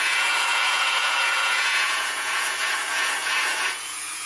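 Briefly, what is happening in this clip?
Power belt file (narrow belt sander) grinding paint and primer off a steel frame rail down to bare metal for plug welds.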